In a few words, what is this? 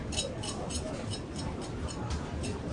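ticking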